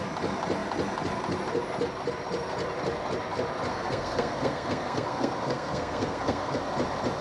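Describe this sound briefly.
Rice husk briquetting press running under load, its ram pounding in a fast, even rhythm over a steady mechanical hum as it compresses husk through the die.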